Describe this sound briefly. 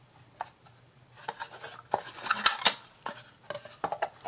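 Thin wooden craft pieces knocking and clattering as a small wooden drawer is handled and slid into a wooden drawer unit, with scattered sharp clicks and taps.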